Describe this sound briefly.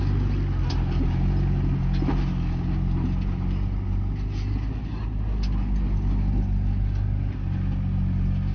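Farm tractor's diesel engine running steadily under load as it hauls a trolley loaded with sand.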